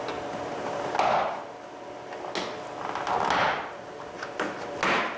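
A 1994 Toyota Camry's upper door trim panel being pried off by hand: a handful of sharp clicks and snaps about a second apart, as its little pins pop out of their grommets in the door.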